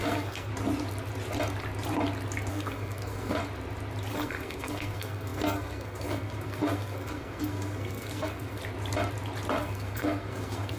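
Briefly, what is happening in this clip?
Raw chicken being mixed by hand into a yogurt-and-spice marinade in a metal bowl: irregular wet squelches and small clicks against the bowl, over a steady low hum.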